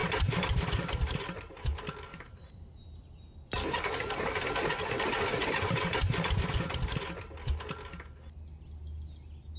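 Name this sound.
engine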